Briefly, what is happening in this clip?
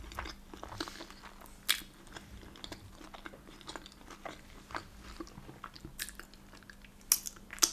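Close-up chewing and biting of a filled Yorkshire pudding: soft, wet mouth sounds with many small clicks and a few louder crunchy ones scattered through.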